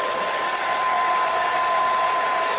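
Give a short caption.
Handheld hair dryer running steadily as it blows on hair, an even rush of air with a constant whine.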